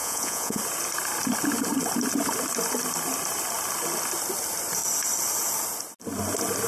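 Underwater ambience recorded through a camera housing: a steady hiss with scattered faint clicks, a thump about half a second in, then a short burst of gurgling bubbles from a scuba diver's exhalation around one and a half seconds in. The sound cuts out for a moment after about six seconds, then the hiss resumes.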